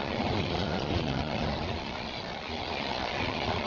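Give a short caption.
Passenger train of LHB coaches passing at speed on an electrified line.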